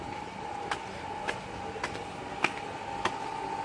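Footsteps on concrete: five sharp, evenly spaced steps about every 0.6 s, a walking pace, beginning about a second in. A steady high-pitched hum runs faintly underneath.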